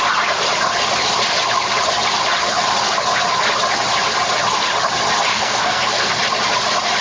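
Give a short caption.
Steady, loud rushing hiss from the CNC plasma cutting table just after a cut, with a faint steady tone.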